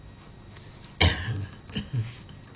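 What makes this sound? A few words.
cough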